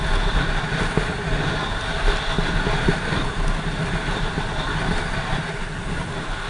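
Wind rushing over the camera's microphone with the steady hiss of a snowkite board sliding over snow, swelling in the middle and easing off near the end.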